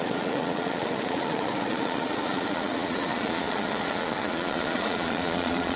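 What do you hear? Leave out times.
Heavy diesel truck engine working hard under load while a truck bogged in deep mud is pulled out on a cable.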